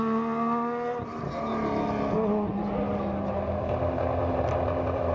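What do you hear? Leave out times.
Hillclimb racing car engines at full throttle.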